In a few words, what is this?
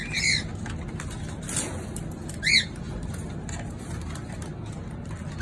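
cockatiel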